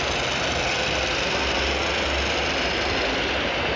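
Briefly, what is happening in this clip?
Radio-controlled Liebherr L574 wheel loader working.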